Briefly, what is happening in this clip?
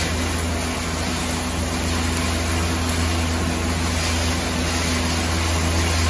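Chicken strips frying gently in a non-stick pan on a gas stove: a steady, even hiss over a constant low hum.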